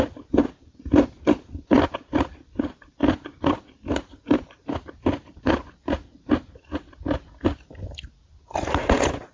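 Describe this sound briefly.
A person biting into crisp Korean melon (chamoe) and chewing it, crunchy and wet.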